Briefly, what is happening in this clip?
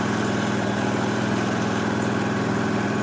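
Scag zero-turn mower engine running steadily at an even speed, just after a cold start.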